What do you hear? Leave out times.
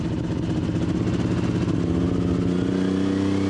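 John Deere superstock pulling tractor's turbocharged methanol engine run flat out under load.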